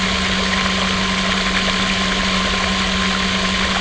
at the pond in a small village of Zlotniki. An artificial pond with a fountain in the center. sound of the splashing water and operating pump. plane flies by. (roland r-07)